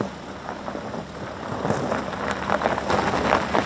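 Tyres of a BMW X3 crunching and crackling over loose gravel as the SUV drives up and passes close by. The crackle grows louder toward the end, with a few sharp stone pops at the loudest point.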